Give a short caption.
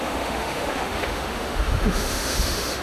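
A small, shallow river rushing steadily over stones.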